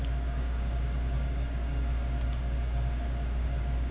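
Two computer mouse clicks about two seconds apart, each a quick pair of ticks, over a steady low hum.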